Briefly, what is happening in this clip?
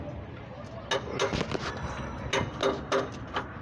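Sharp metal clicks and clinks as the parts of a truck wheel hub are turned and handled by hand. The clicks are irregular, often coming in quick runs of two or three.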